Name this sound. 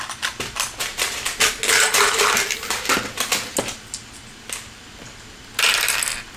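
LEGO bricks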